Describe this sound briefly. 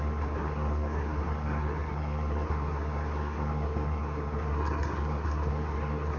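Steady, loud airliner cabin noise in flight: an even low rumble of engines and rushing air with no change in pitch.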